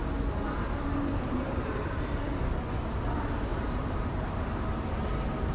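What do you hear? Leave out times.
Moving walkway running underfoot: a steady low rumble.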